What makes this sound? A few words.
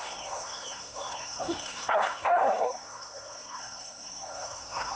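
dog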